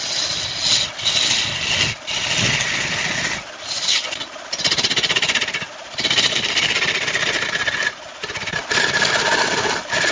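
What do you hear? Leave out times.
Hand-held turning tool cutting into a large log spinning on a wood lathe.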